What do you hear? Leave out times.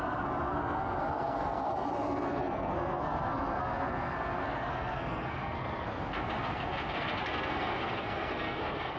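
Steel Eel, a Morgan steel mega coaster, with a train rolling along its track.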